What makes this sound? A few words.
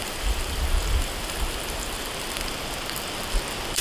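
frying pan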